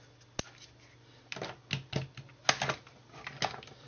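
Hand crimping tool closing on a wire ferrule, with one sharp click about half a second in, then several clusters of lighter clicks and rattles as the tool is worked and released.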